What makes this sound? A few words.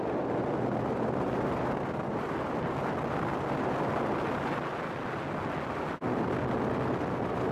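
outboard motor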